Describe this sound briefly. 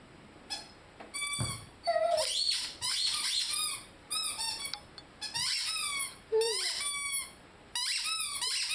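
Rubber squeaky chicken toy squeaking again and again as a Rhodesian Ridgeback puppy chews it, with the puppy howling along.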